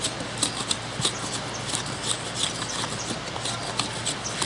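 Ultra Natura hand hatchet's blade shaving thin curls off a stick of kindling braced on a stump, the way a feather stick is made for fire lighting: a quick run of short, crisp scraping strokes, roughly three a second.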